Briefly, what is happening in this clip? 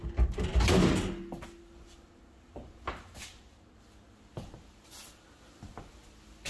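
Kitchen cabinet and appliance doors being opened and shut.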